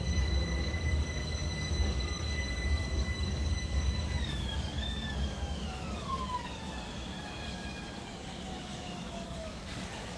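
Xijiao line low-floor tram slowing into a station. A steady high electric whine from its traction drive holds, then falls in pitch from about four seconds in as it brakes. Underneath, a low rumble of the wheels fades as the tram slows.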